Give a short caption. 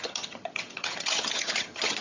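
White paper pastry bags crinkling and rustling as they are unwrapped by hand: two long spells of crinkling.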